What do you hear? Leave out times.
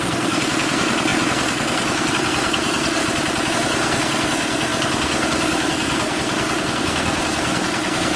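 Small engine driving a belt-driven air compressor, running steadily at an even speed.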